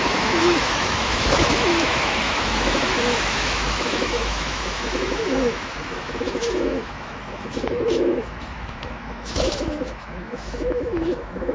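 Domestic pigeons cooing: short low calls repeated every second or so, over a steady hiss that fades about halfway through. A sharp click sounds late on.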